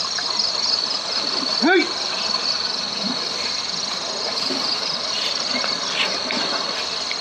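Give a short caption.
Crickets chirring steadily in a fast, pulsing trill.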